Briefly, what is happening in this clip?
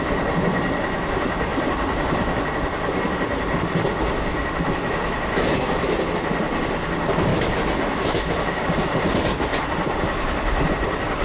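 Indian Railways express train running at speed, heard from inside a passenger coach: a steady rumble of wheels on rails with irregular clicks and knocks over the rail joints.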